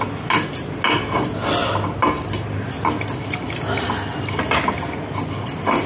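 Scattered light clicks and taps against an appe pan as oil is brushed and rubbed around its cavities.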